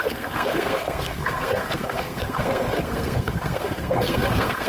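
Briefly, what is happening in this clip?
Choppy waves splashing and slapping against the hull of a small wooden outrigger boat, with wind buffeting the microphone.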